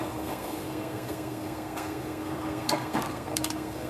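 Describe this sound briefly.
A metal spoon clinking and scraping against a ceramic bowl as sauce is spooned out, giving scattered sharp clicks.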